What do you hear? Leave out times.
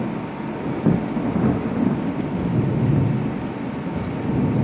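Thunder from a nearby lightning strike.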